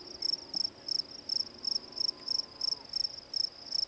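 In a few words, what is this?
cricket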